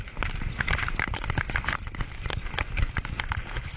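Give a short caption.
Mountain bike clattering and rattling over a rocky trail, with dense clicks and knocks and wind rumble on the microphone.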